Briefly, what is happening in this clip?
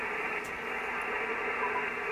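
Icom IC-7300 transceiver receiving on the 20-metre band in USB mode: a steady, muffled hiss of band noise from its speaker, with a faint steady tone in it, starting abruptly a moment in.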